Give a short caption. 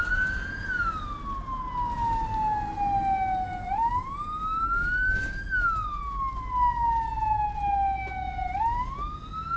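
SAMU ambulance siren wailing, heard from inside a moving vehicle's cab: each cycle rises quickly.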